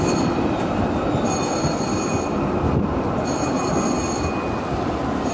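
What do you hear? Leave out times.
Articulated coastal light-rail tram rolling past close by with a steady low rumble of wheels on rail.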